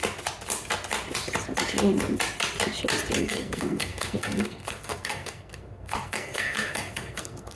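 Deck of tarot cards shuffled by hand, a quick run of card-edge clicks and flaps that thins out about four and a half seconds in, with a short flurry again near the end.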